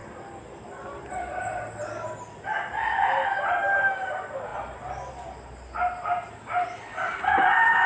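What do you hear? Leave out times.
A few long pitched animal calls.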